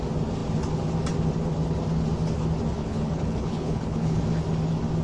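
Chicken pieces frying in butter in a pan, sizzling steadily while a slotted spatula turns them, with a few light clicks of the spatula against the pan. A steady low hum runs underneath.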